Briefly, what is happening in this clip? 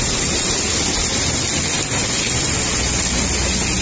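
Steady heavy rain falling on wet paving and a flooded road, a constant high hiss.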